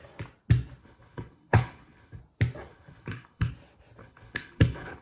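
Wooden rolling pin rolling out a round of dough on a floured wooden board, with a knock about once a second as the pin is pushed back and forth, and fainter knocks in between.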